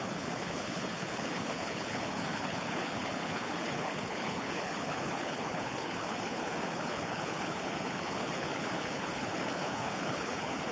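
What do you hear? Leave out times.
Rushing water.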